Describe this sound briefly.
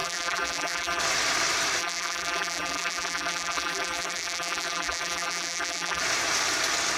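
Pork strips sizzling steadily as they fry in butadon sauce in a wok.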